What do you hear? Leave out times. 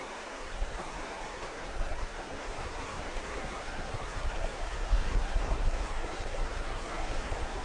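Fast-flowing rocky stream rushing over stones in white water, a steady rush.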